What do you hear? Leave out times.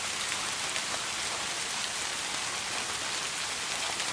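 Steady rain falling on the water of a garden pond.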